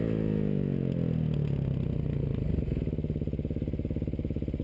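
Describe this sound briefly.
Dirt bike engine heard from the rider's helmet while riding, its pitch rising and dropping several times with throttle and gear changes.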